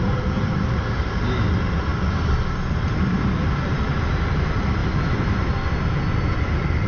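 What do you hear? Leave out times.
Learjet's jet engines running at low, steady thrust, heard from inside the cabin as a constant deep rumble with a faint high whine, while the aircraft taxis before its takeoff roll.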